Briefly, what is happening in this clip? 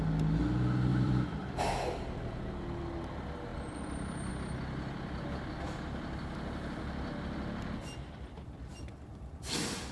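Engines of armored SWAT trucks running as the trucks drive up.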